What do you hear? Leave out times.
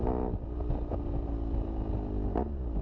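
BMW R1200GS Adventure's boxer twin through an SC Project GP exhaust, running under way with its pitch rising and falling through gear changes. Several sharp cracks break through it.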